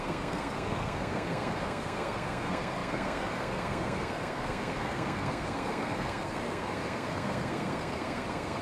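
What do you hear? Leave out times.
Steady rushing of a flash flood: muddy floodwater torrenting down a street in an even, unbroken wash of noise.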